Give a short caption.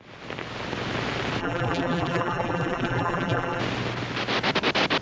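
Film projector running.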